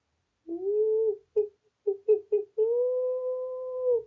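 A man imitating a gibbon's morning call with his voice in high hoots: a rising whoop, a few short hoots, then one long held note, heard over a video call.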